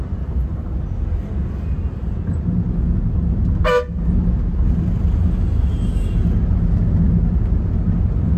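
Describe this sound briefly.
Bus running with a steady low engine drone.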